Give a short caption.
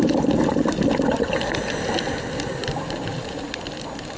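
Scuba regulator breathing underwater.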